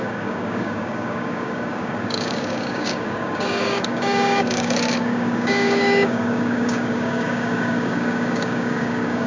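HP 7673A autosampler tower and tray mechanisms whirring in a string of short motor bursts, from a couple of seconds in until about six seconds, as the syringe works up and down. Under it runs a steady mechanical hum from the running lab equipment.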